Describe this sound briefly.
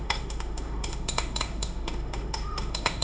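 Metal spoon scraping and tapping against the inside of a ceramic bowl while coconut milk and pandan water are emptied from it.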